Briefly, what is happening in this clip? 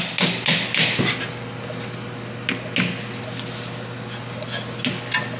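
Hammer striking a small hardwood block to drive a new ABS tone ring onto the rear axle shaft's CV joint housing. The sharp taps come in quick runs of several strikes with pauses between them, as the ring is worked evenly around its edge. A steady low hum runs underneath.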